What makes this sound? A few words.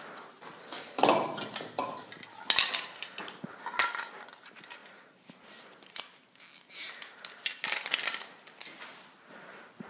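spray can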